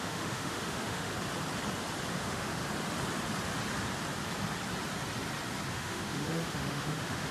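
Swollen, muddy river in flood, its fast water rushing and churning over a weir-like drop in a steady, loud, unbroken rush. The river is running high after days of continuous rain.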